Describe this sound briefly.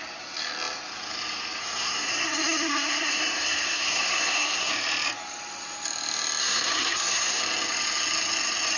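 Wood lathe spinning an alder blank while a turning tool hollows out its inside, cutting in long passes that swell and ease off, with a few brief breaks between passes.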